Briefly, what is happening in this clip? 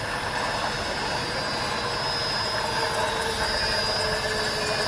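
HN650R slitter rewinder running, slitting hot stamping foil into 1-inch rolls: a steady mechanical running noise with high whining tones.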